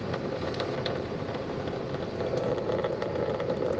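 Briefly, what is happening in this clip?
Engine coolant pouring from an opened radiator drain petcock into a plastic drain pan: a steady rush of splashing liquid, with a few light clicks.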